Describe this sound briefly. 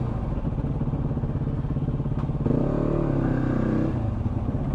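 Yamaha WR dirt bike's single-cylinder engine running steadily at idle.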